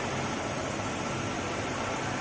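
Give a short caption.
Steady fish-market background noise: an even rushing din with a faint low hum, with no distinct knife strikes standing out.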